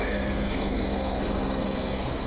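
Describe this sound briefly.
Toy RC helicopter's small electric rotor motors whining steadily at a high pitch.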